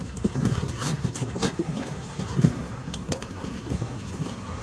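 Shallow seawater lapping and sloshing close to the microphone, with small irregular splashes in the first three seconds, then steadier and a little quieter.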